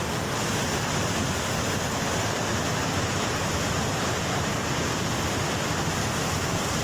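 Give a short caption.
Flash-flood torrent of muddy, debris-laden water rushing down a river valley: a loud, steady rushing with no break.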